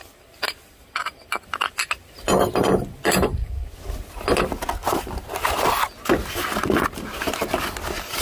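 Metal scooter variator parts clinking and knocking as they are handled, stacked and set down on a steel workbench: a string of sharp separate clinks. From about five seconds in, a cardboard parts box is slid and opened, with a rustling scrape.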